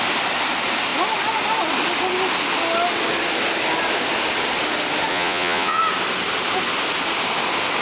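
Water of a rocky mountain stream cascading over boulders: a steady, loud rush. Faint distant voices come through it now and then.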